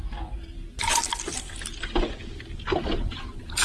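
Choppy lake water slapping and lapping against a small fishing boat's hull. Near the end there is a louder splash as a hooked fish thrashes at the surface beside the boat.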